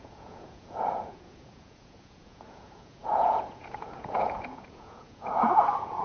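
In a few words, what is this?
breathing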